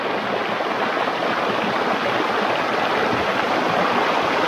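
Shallow, fast-flowing stream water rushing steadily over rocks and around a person crouched in the current.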